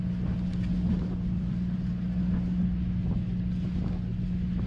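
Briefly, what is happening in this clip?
Fishing boat's engine running steadily, a constant low hum with a rumble beneath it.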